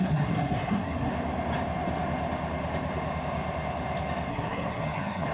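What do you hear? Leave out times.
Montana Rail Link diesel locomotives, the mid-train helpers of a long grain train, rolling slowly past with their engines running and wheels clicking over the rail.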